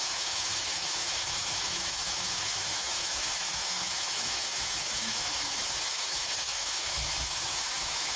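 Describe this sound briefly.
Mushrooms sizzling in a hot pan, dry-frying without oil, a steady even hiss.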